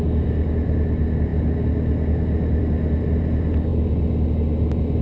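Pipistrel Sinus motorglider in flight, heard from inside the cockpit: the engine and propeller make a steady, loud drone with a low pulsing hum.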